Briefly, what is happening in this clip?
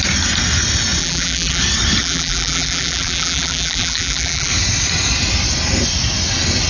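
Aerosol can of RP-342 cosmoline wax rust protectant spraying through its extension straw in a steady hiss.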